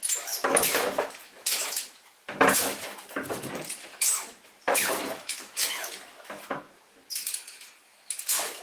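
A toothed rope clamp on 8 mm dynamic rope being loaded by sharp jerks on a sling: short rasping slides of rope through the clamp with clinks of carabiners and hardware, about eight or nine jerks at uneven spacing.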